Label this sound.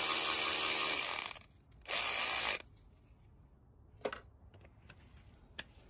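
electric ratchet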